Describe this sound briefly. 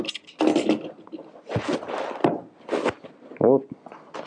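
Upholstery fabric being rubbed and scratched by hand and knife tip as it is pressed down over a bolt end.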